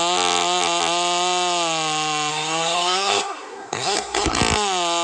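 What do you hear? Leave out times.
Ported Echo 2511T top-handle two-stroke chainsaw with a 1/4-pitch bar and chain, idling and revved up in short bursts several times.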